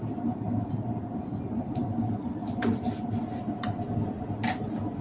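Gas stove burner running under an empty pot as it heats: a steady low rumble with a faint hum, and a few light ticks and clicks from about two seconds in.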